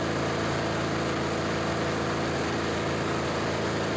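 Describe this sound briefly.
Esteban 9-in-1 multi-purpose chopper/shredder running steadily while dry fibrous material is fed through it for shredding: an even mechanical hum with a steady rush of noise that doesn't let up.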